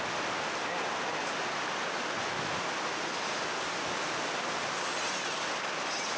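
Steady rushing of a shallow river riffle running over a gravel bed.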